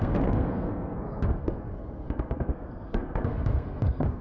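Fireworks salute going off: a run of sharp bangs and crackling pops over a continuous low rumble, thickest at the start and again about three seconds in.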